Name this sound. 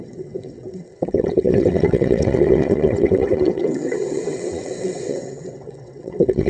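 scuba regulator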